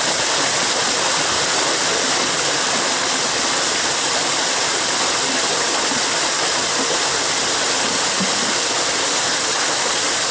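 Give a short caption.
Water gushing steadily from a pipe outlet into a pond: an even rushing noise.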